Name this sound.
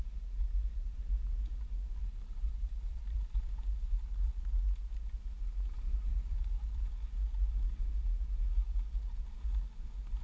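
electric skateboard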